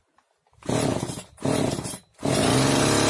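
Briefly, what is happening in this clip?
Oleo-Mac 947 two-stroke chainsaw being pull-started.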